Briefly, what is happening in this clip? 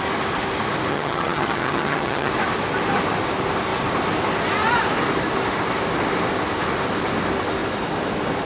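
A passing train rumbles and rattles steadily behind a football pitch.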